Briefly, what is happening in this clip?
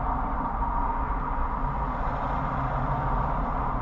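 Steady drone of vehicle noise heard from inside a stopped car through a dashcam's microphone: the car's own running engine and motorway traffic passing slowly alongside.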